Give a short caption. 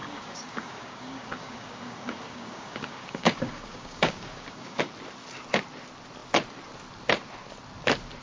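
A marching honor guard's boots striking stone paving in step.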